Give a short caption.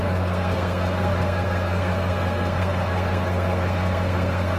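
Truck engine idling steadily: a low, even hum that never changes speed.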